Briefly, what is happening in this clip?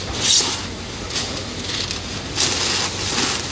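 Plastic bag and crumpled newspaper crinkling and rustling as packing is handled and stuffed into a polystyrene foam box. The rustling comes as scattered crackles and a few louder bursts over a steady background noise.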